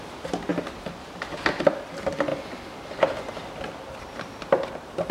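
Thin empty plastic bottle crinkling and crackling in the hands as it is handled, in a string of irregular sharp clicks.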